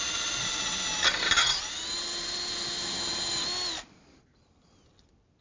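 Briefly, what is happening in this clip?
Bosch 12V cordless drill-driver drilling into the broken screw in a steel wheel hub, with a steady motor whine.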